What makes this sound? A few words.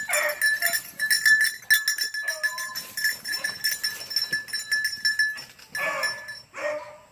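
dog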